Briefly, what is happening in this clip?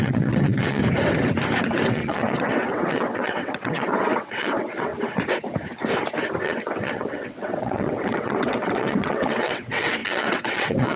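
Mountain bike descending a dirt race trail at speed: tyres on dirt and a frequent clatter and knocking of the bike over bumps.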